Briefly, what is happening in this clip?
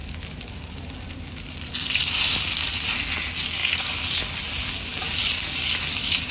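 Kingfish fillets sizzling in hot olive oil in a stainless steel frying pan.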